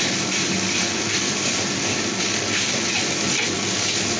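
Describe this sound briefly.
Fried rice sizzling in a wok while a metal spatula stirs and scrapes it, with frequent sharp clicks of the spatula striking the pan over a steady hiss.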